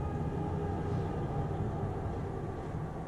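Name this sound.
vehicle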